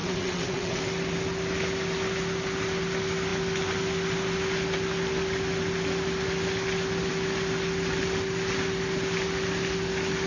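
A steady, unchanging low machine hum over an even background hiss.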